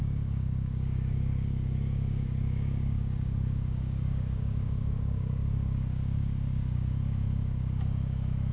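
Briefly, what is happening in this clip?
Yamaha Tracer 9 GT's three-cylinder engine idling steadily.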